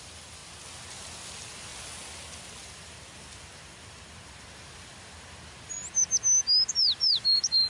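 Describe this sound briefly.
Wind through leafy trees making a steady rustling hiss that swells for a while and eases off.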